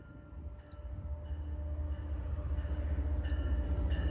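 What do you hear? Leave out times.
MBTA commuter rail train led by HSP46 diesel locomotive No. 2029 approaching and passing close.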